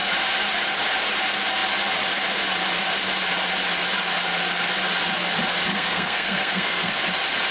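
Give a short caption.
Steady loud hiss of steam from a stationary GWR pannier tank steam locomotive.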